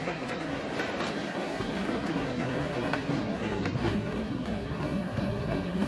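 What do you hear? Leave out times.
Empty centerbeam flatcars of a freight train rolling past close by: a steady rumble of steel wheels on rail.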